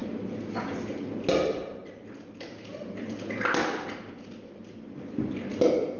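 A metal hand tool knocking and scraping against a bucket: a ringing clank about a second in, a longer scrape a couple of seconds later, and another knock near the end, over a steady low machine hum.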